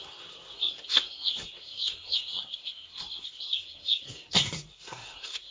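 Young chicks peeping: a steady run of short, high, falling chirps, two or three a second. A sharp knock sounds a little over halfway through, with a smaller one about a second in.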